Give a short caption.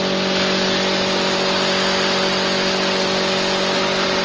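A motor-driven cleaning machine switched on suddenly and running steadily and loudly: an even motor hum under a strong hiss of rushing air or water.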